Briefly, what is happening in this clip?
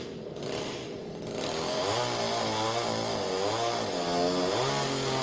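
Chainsaw cutting into Araucaria (monkey puzzle) wood. It gives a few short revs.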